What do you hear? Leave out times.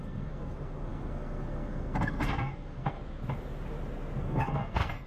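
Heavy diesel engine running steadily with a low rumble, over which come scattered sharp metallic knocks and clanks.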